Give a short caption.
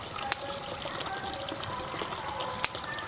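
Running or splashing water with scattered sharp knocks.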